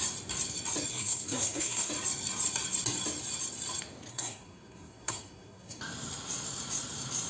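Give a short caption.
Wire balloon whisk beating a yogurt mixture in a stainless steel pot, its wires scraping and clicking rapidly against the metal.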